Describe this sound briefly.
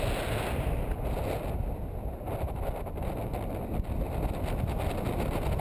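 Airflow buffeting a GoPro camera's microphone in paragliding flight: a steady, loud rushing roar that swells and eases a little.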